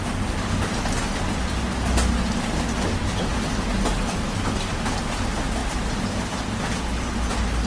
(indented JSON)
{
  "title": "Morning Rain - Arbour Hill, Dublin - Morning Rain",
  "date": "2012-07-16 08:30:00",
  "description": "Morning summer rain recorded through a window opening onto small yard - July 2012, for World Listening Day",
  "latitude": "53.35",
  "longitude": "-6.28",
  "altitude": "13",
  "timezone": "Europe/Dublin"
}